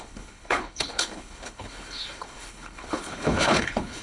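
Plastic parts being handled as a headlight's wiring connector is plugged in and the headlamp unit fitted: two sharp clicks a little under a second in, then a cluster of knocks and scraping near the end.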